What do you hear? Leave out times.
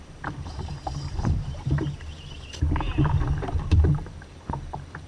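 Knocks and clatter on a fishing kayak's hull with water splashing at its side, in irregular bursts with quieter stretches between.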